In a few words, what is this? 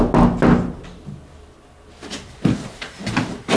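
door knock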